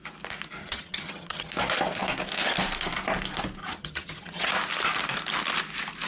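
Plastic MRE flameless ration heater pouch crinkling and rustling as it is handled and pushed into a cardboard sleeve, an irregular run of crackles and sharp clicks.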